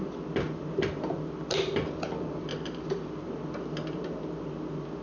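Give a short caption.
Plastic clicks and knocks as the KitchenAid ice cream maker attachment's drive assembly is pushed onto the stand mixer's beater shaft.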